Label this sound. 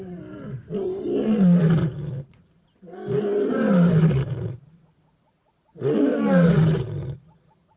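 lion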